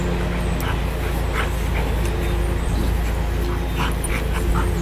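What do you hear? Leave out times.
Two dogs play-wrestling, with scattered short whimpers and yips and some panting over a steady low background hum.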